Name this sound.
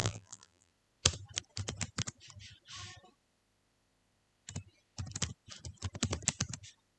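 keyboard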